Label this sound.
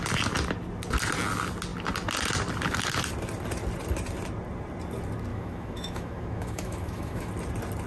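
plastic bag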